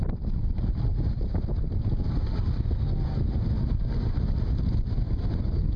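Strong wind buffeting the microphone over the steady running of a jet ski engine and rough sea water.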